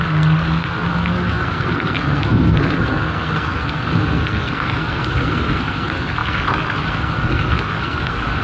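Steady rain with scattered drops ticking, and a brief low rumble about two seconds in.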